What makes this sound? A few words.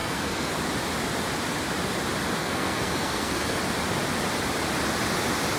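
waterfall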